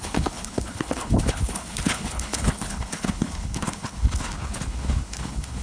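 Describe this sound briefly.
Hoofbeats of a cantering horse on a sand arena footing.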